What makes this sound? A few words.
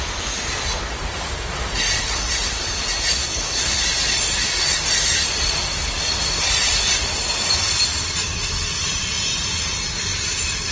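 freight train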